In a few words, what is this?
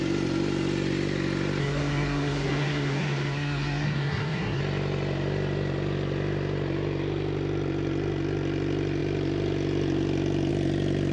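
motorcycle engine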